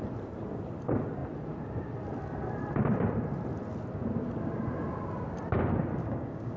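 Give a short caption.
Aerial firework shells bursting overhead.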